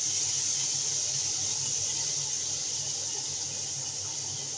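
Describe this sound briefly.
Scallops sizzling in hot oil in a stainless steel wok, a steady high hiss.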